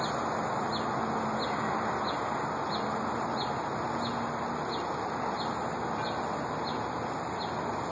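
A bird giving a short, high chirp over and over, evenly spaced at about three every two seconds, faint over a steady background hiss.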